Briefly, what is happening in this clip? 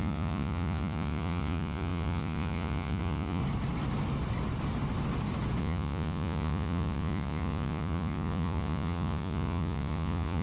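Mahindra Arjun Novo 605 diesel engine running steadily under load, driving a combine harvester's threshing and grain-unloading machinery.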